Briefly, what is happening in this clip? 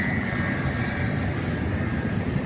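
Empty intermodal container flat wagons of a freight train rolling past close by, with a continuous rumble and clatter of steel wheels on rail.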